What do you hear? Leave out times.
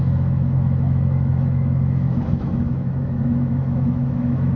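Diesel railcar of a JR Shikoku limited express running at speed, heard from inside the driver's cab: a steady low engine drone under the clatter and rush of wheels on rail.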